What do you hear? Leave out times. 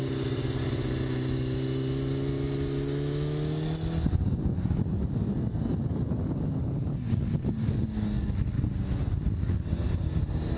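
2003 Kawasaki ZX-6R's inline-four running through a full Hindle titanium exhaust, heard from the rider's seat with wind rush. The revs fall off as the rider slows.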